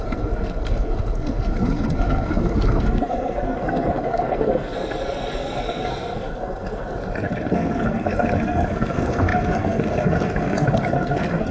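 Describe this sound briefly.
Underwater rumble and gurgling of water against a diving camera, with three short hissing bursts spread through it, typical of a scuba diver's regulator breathing.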